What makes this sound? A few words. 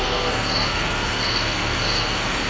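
cricket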